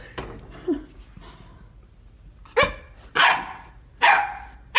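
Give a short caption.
Black Labrador Retriever puppy barking at its own reflection in a mirror.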